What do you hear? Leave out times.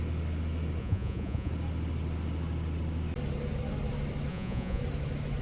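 Bus engine running, a steady low hum.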